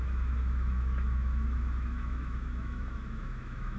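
Fire engine running steadily at the scene: a constant low rumble with a steady hiss above it.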